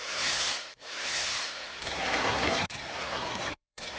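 Swelling whooshing rushes of noise, about one a second, each rising and fading away. About halfway in, a denser, steadier rushing noise takes over and cuts off abruptly near the end.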